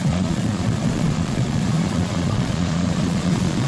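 Steady rush of churning whitewater, a heavy low rumble with a hiss above it.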